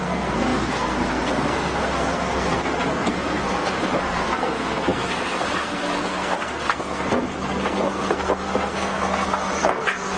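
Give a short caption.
Broyt D1000T hydraulic excavator's engine running steadily under load, with rock scraping and clattering against the bucket as it digs through blasted stone.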